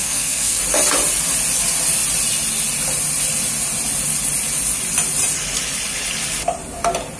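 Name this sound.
frying onions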